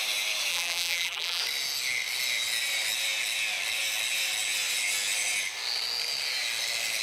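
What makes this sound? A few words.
angle grinder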